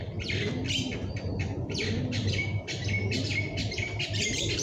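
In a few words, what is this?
birds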